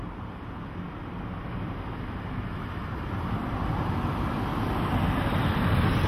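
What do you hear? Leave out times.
Street traffic noise, with a motor vehicle passing close by.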